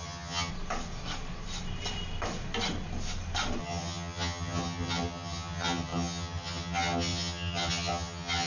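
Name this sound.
spatula stirring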